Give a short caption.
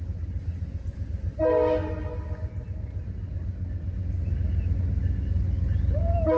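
Amtrak GE P40DC diesel locomotive approaching: its air horn sounds a series of blasts, several notes at once.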